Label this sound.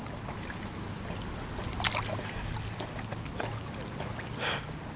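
ambient noise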